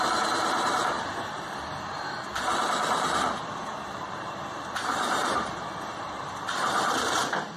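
An A-26 Invader's flap drive motor running the flap drive shafts and transmissions in about five short spurts of roughly a second each, with pauses between: a rapid mechanical whir as the flap is jogged a little at a time.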